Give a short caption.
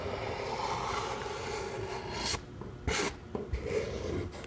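Broad-nibbled acrylic paint marker (Montana, 15 mm nib) dragged along the edge of a painted leaf to lay in a highlight line.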